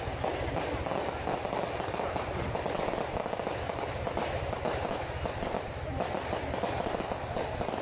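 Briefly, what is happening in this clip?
Fireworks going off in a dense, steady crackle of many small pops, with no single big bang standing out.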